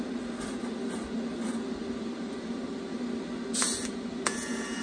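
TIG welding torch striking its arc about four seconds in, with a short sharp hiss, then settling into a steady arc hiss with a thin high buzz. A steady low hum runs underneath throughout.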